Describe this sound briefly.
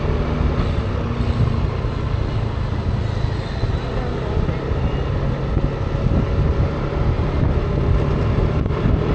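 Wind rushing over an action camera's microphone on a scooter moving at about 40 km/h, with the scooter's engine giving a steady hum underneath.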